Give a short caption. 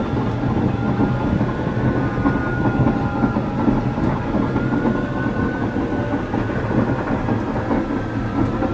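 Caterpillar D6 bulldozer running and travelling over landfill trash: a steady engine drone with the steel tracks clattering, and thin wavering whines over it.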